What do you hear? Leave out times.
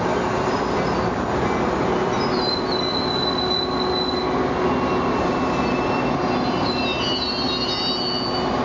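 Metra push-pull commuter train arriving.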